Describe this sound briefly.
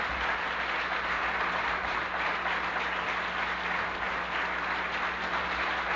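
Seated audience applauding steadily at the close of a jazz number, a continuous even clapping that neither swells nor dies away.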